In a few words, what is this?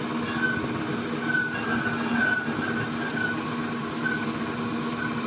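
lathe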